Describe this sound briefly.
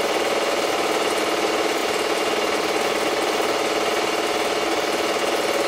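Super 8 film projector running steadily, the mechanical sound of its motor and film transport.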